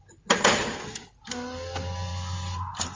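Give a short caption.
Epson WorkForce Pro WF-C5210 inkjet printer.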